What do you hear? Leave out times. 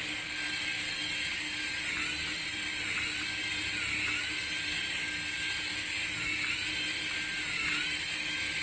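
Small toy RC helicopter's electric motors whining steadily, with a buzz from the coaxial rotors over a loud high hiss.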